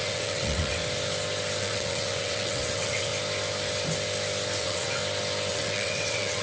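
Aquarium pump running: a steady electric hum over the constant hiss of moving water.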